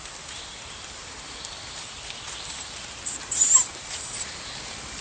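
Slovensky Kopov puppy making a short, high-pitched sound right at the microphone a little over three seconds in, over a steady patter of light rain on the leaves.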